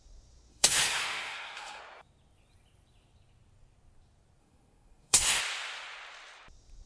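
Two suppressed rifle shots from a .308 bolt-action rifle with a 20-inch barrel, about four and a half seconds apart, each a sharp crack followed by an echo that dies away over about a second and a half.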